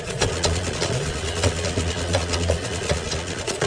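Sewing machine running, with rapid, even clicking over a low motor hum; it stops at the end.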